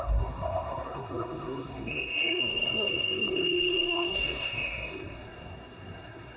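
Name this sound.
train wheels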